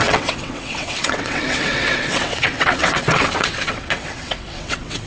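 Pages of a textbook being turned by hand: faint paper rustling with a series of short flicks and crinkles.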